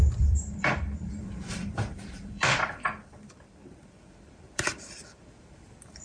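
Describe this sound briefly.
Ingredients being added to raw chicken pieces in a glass bowl.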